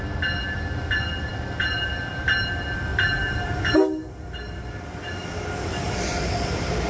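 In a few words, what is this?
train bell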